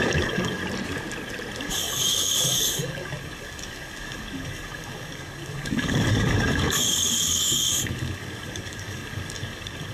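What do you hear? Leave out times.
Scuba diver breathing through a regulator, heard underwater.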